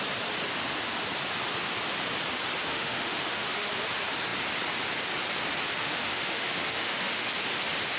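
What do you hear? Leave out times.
Stream water rushing over rocks and down a waterfall cascade, a steady hiss of white water.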